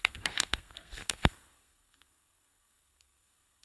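A quick run of about ten sharp clicks and taps over the first second and a half, then quiet except for two faint ticks near the end, with a faint steady whine underneath.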